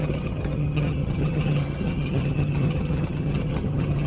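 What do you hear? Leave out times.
Box truck under way: a steady low rumble of engine and road noise.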